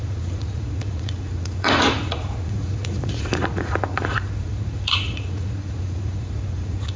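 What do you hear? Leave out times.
A plastic spatula scraping makeup out of a small plastic pot.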